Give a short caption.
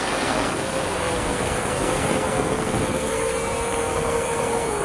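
Long-range quadcopter's motors running with wind rush over the onboard camera's microphone. The motor tone wavers and steps slightly in pitch as the throttle changes.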